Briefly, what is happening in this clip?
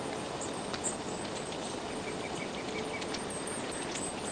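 A flock of long-tailed tits calling: many short, thin, very high contact notes scattered through, with a few softer, lower trilled notes among them, over a steady low background rumble.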